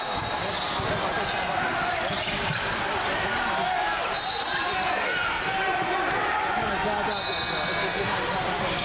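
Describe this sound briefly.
Live sound of an indoor basketball game: a ball bouncing on the hardwood court, sneakers squeaking several times, and players and spectators calling out, all echoing in the gym.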